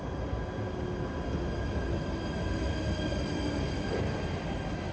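Stadler FLIRT³ passenger train arriving along a station platform and slowing to stop, its wheels rumbling on the rails with several steady high tones held over the rumble.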